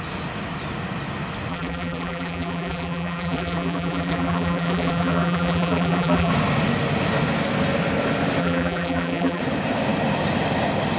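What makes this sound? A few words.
freight train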